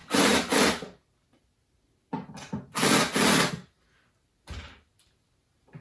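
Cordless drill-driver driving wood screws into pre-drilled holes, running in short spurts: a cluster of three quick runs, a pause, two more, then one brief blip.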